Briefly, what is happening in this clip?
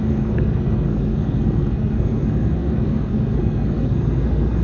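Jet airliner cabin noise from a window seat: a steady, loud rumble of the engines and rushing air.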